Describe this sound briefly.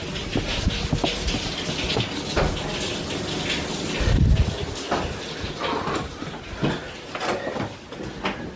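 Scattered rustling, soft knocks and clicks of someone moving about a small room and handling a camera.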